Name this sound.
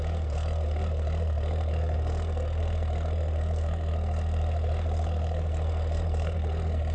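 diesel engine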